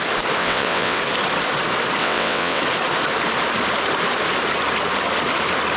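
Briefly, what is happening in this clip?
Shallow river water rushing over rocks and a small cascade: a steady, unbroken rush.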